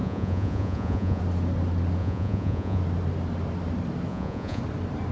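City street ambience: a steady low rumble of road traffic and urban background noise, with a faint tick about four and a half seconds in.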